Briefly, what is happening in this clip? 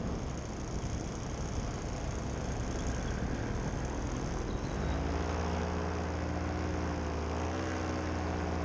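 Paramotor engine and propeller in flight.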